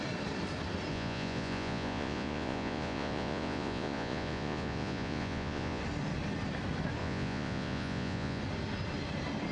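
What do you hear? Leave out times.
Cars of a long mixed freight train (covered hoppers, boxcars, tank cars) rolling past close by at speed: a loud, steady rumble and clatter of steel wheels on the rails.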